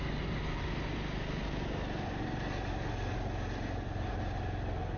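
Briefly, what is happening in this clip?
Motorcycle engine running as the bike is ridden, over a steady low rumble.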